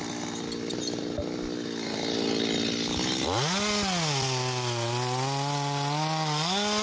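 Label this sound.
chainsaw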